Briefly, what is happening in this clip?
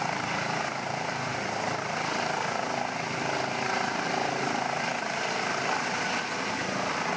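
Eurocopter EC135 air-ambulance helicopter lifting off and climbing away overhead: a loud, steady rotor noise with a high turbine whine running over it.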